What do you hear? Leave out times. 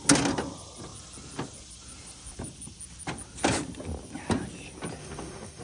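Scattered clunks and knocks of hands working on a riding mower and its seat.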